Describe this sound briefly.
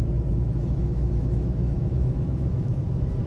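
Steady low road and engine rumble of a car driving slowly, heard from inside the cabin.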